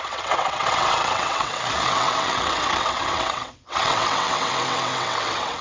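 Cordless reciprocating saw cutting through an old rusted steel two-stroke motorcycle exhaust pipe: a steady rasp of blade on metal, with a short break about three and a half seconds in before the cut resumes.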